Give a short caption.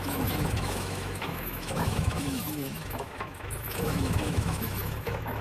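Tractor engine running steadily, with a metal tow chain clinking and rattling.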